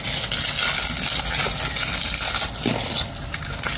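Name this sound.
packaging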